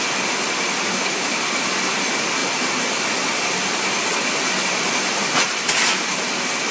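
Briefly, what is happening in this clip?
Steady machine noise of warehouse conveyor equipment.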